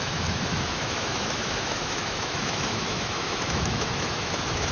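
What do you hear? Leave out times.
Heavy rain falling steadily during a thunderstorm.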